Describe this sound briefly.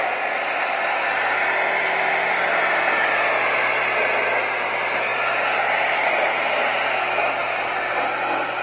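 Corded electric string trimmer running steadily, its nylon line cutting grass.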